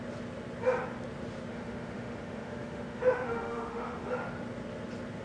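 Microwave oven running with a steady hum while heating a sealed bottle of Listerine mouthwash. Short, high-pitched calls break in about half a second in, then come as a cluster of several from about three to four seconds in.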